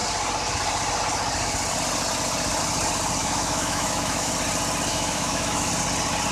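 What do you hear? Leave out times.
Vacuum pump of a vacuum emulsifying mixer running steadily, an even mechanical hum.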